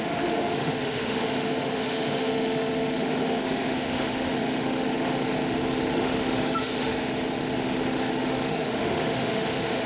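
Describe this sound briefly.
Vertical form-fill-seal powder packing machine running.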